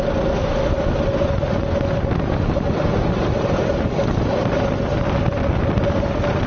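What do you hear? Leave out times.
Go-kart engine running under throttle from the driver's seat, its note dipping and rising as the kart slows for the corners and accelerates out of them.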